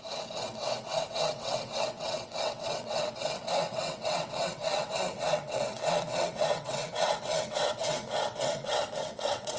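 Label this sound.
coping saw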